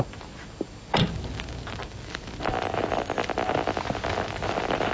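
A few sharp clicks and a heavier knock about a second in, then crackling radio static from about two and a half seconds in, as a radio comes on just before a news broadcast.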